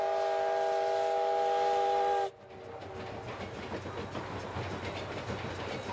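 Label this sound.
steam locomotive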